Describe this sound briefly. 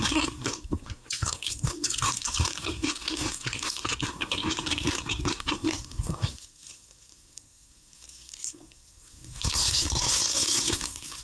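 Close-miked chewing and crunching of sauced fried chicken and noodles, wet and crisp mouth sounds.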